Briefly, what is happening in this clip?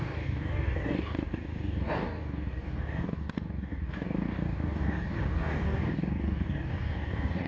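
Dirt-trail motorcycle engine running under load, its revs rising and falling as it rides.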